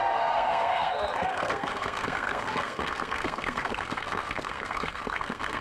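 Crowd cheering with many voices at once, giving way within the first couple of seconds to steady applause and clapping.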